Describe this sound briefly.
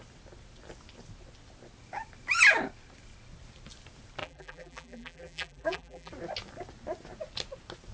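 Black Labrador puppies, nearly three weeks old, whimpering and squeaking in many short cries that fall in pitch.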